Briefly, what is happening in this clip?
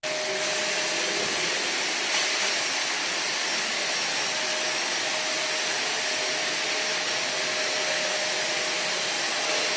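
Steady, even machine noise like a running blower, with a faint constant whine.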